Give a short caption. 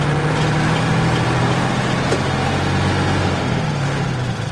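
Mercedes-Benz minibus engine running on the move, its pitch rising and falling as it speeds up and slows, over steady road noise.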